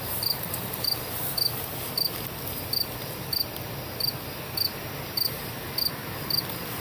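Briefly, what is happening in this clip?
A cricket chirping steadily.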